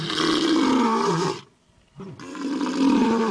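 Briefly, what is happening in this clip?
Lion roaring.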